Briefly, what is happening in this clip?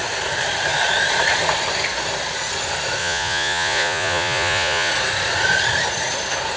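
Scalextric slot cars running around the track: a faint steady whir from their small electric motors and pickup braids, with whines that rise and fall in pitch as the cars speed up and brake.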